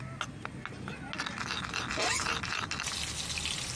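A spoon clinking against a bowl as spice pastes are stirred together with a little water. Short sharp clicks come one at a time, the sharpest about a second in, with a quicker run of them around the middle.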